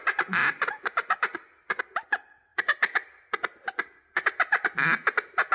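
Dux Pro Series acrylic single-reed duck call blown in a feeder call: runs of rapid clucking notes, about eight a second, broken by short pauses.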